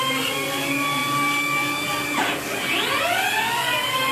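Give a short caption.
Stepper motors of a Torchmate 4x4 CNC plasma table whining as they drive the gantry and torch head along a cutting pattern on a dry run with the torch off.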